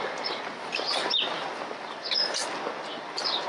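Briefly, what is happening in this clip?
Small songbirds chirping over and over with short high calls.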